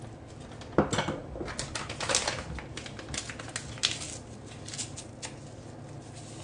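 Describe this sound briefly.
Small paper sachets of vanilla sugar being torn open and shaken out over a glass mixing bowl: irregular clusters of crisp paper crinkling and tearing clicks.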